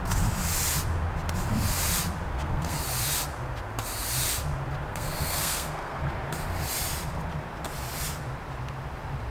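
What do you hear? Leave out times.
ECHO backpack leaf blower's two-stroke engine running at high speed.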